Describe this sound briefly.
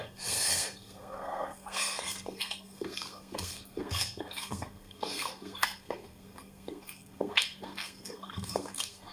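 A person eating rice and curry by hand, chewing with open-mouthed wet smacks and clicks, fingers squelching through the rice, irregular throughout.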